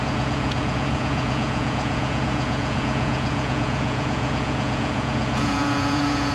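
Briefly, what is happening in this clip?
Truck engine and the hydraulic drive of a Palfinger PK7.001 SLD knuckleboom crane running steadily while the crane is operated. The hum changes abruptly several times.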